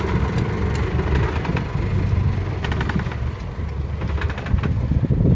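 Boat engine running with a steady low rumble, with brief patches of clicking about a second in and again about three seconds in.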